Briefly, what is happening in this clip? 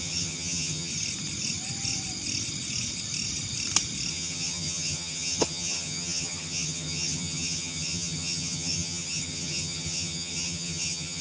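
Night chorus of crickets and other insects: a steady, shrill, rapidly pulsing trill in several overlapping voices.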